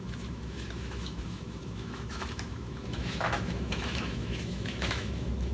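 Pages of a hardcover picture book being turned and handled: several short paper rustles, the sharpest about three and a half seconds in, over a low steady hum.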